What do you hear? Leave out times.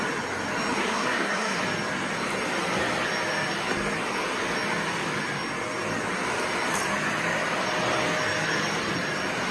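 Dyson Ball Animal 2 upright vacuum cleaner running steadily as it is pushed back and forth over a rug: an even motor and suction noise with a faint high whine, swelling slightly with each stroke.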